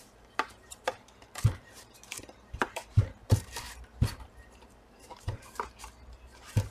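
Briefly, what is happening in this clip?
Hands working a soundbar's housing and internal assembly apart.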